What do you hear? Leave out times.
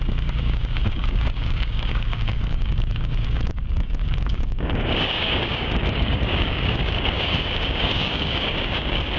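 Wind buffeting the camera's microphone.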